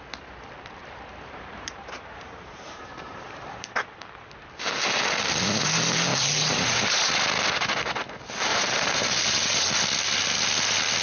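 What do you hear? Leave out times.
Ground spinner fireworks spraying sparks on paving.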